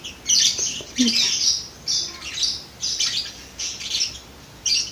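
Birds calling: a quick series of short high chirps, about two a second, with brief gaps between runs.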